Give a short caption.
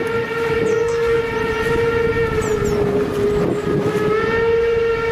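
Steam locomotive whistle.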